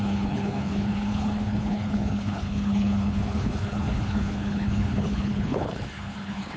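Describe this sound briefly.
Krone BiG M self-propelled mower running at a steady engine speed while mowing grass, a constant low hum.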